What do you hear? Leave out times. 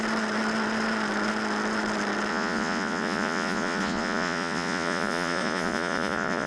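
Knobby mountain-bike tyre rolling on asphalt, heard close from the front fork.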